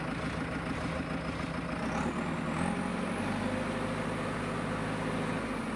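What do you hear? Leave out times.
2006 JCB 3CX backhoe loader's diesel engine running steadily.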